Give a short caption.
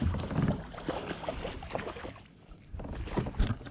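Water splashing and sloshing around a fishing kayak in irregular bursts, some louder than others.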